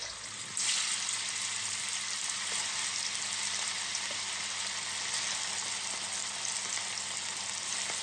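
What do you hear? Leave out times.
Marinated chicken pieces going into hot oil and ghee in a cast-iron karahi.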